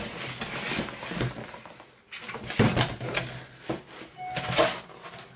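Cardboard boxes being handled and opened: scraping and rustling of cardboard with a few sharp knocks, the loudest about two and a half and four and a half seconds in.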